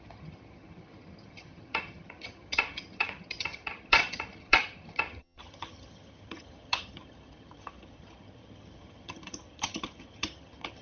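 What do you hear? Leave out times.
Plastic housing parts of an impact driver clicking and knocking as they are handled and fitted together.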